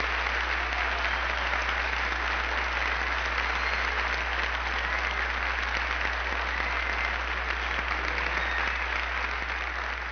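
Audience applauding steadily over a constant low hum, then fading out near the end.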